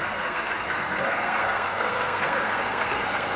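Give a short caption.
Veneer peeling line running: electric motors and the log chain conveyor make a steady mechanical hum and clatter.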